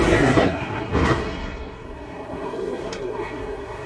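Kintetsu 1021 series electric train with Hitachi GTO inverter control, heard from on board. A loud rushing running noise dies away over the first two seconds, with a smaller surge just after the first second. It leaves a quieter run with faint whining inverter tones and a few sharp clicks as the train brakes toward a station.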